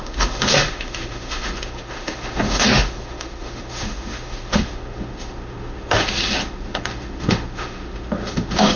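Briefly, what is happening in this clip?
Corrugated cardboard box being opened: packing tape cut along the top seam and the flaps pulled back, giving scattered scrapes, rustles and sharp knocks.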